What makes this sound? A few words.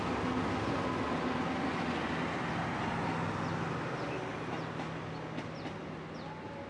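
passenger train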